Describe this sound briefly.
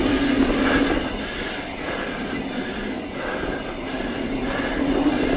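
Mountain bike riding fast down a dirt forest singletrack: tyres rolling over packed dirt and the bike rattling over bumps.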